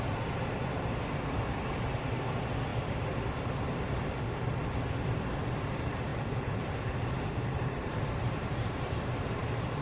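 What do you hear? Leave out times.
Freight train of covered hopper cars rolling past with a steady rumble of wheels on rail, mixed with cars hissing by on a wet road.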